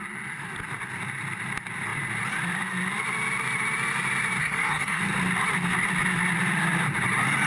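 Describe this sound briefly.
Radio-controlled monster truck's motor running hard as it drives, its pitch rising and falling with the throttle, heard from a camera mounted on the truck.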